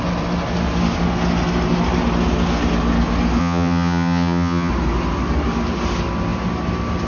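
Steady low mechanical hum from a running machine, with a faint steady higher tone and a few faint taps.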